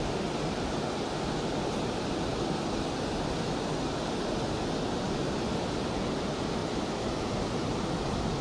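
Steady rush of water spilling over a low dam's spillway, even and unbroken.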